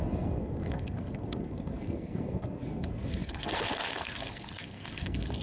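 A hooked flounder thrashing and splashing at the water's surface, in a burst about three and a half seconds in and again near the end, over a steady low rumble.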